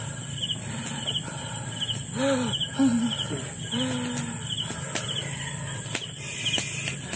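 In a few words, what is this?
cricket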